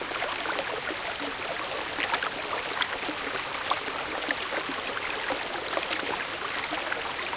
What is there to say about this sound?
GLUCKERN 12SEK
babbling, brook, creek, flow, gurgle, liquid, relaxing, river, stream, trickle, water